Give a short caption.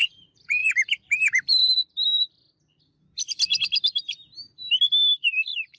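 Oriental magpie-robin singing loudly in quick, varied phrases of whistled notes mixed with sharp, harsh notes, with short pauses between phrases.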